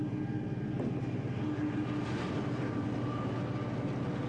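Diesel locomotive passing close by, its engine running with a steady low drone.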